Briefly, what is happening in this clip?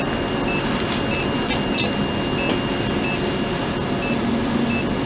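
SAN-EI handheld ECG monitor beeping with each detected heartbeat: short high-pitched beeps at a regular pace over a faint steady hum.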